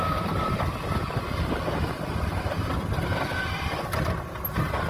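Cab noise of an electric-converted Tata Magic on the move: a steady low rumble from tyres, road and body, with a faint whine and no engine running.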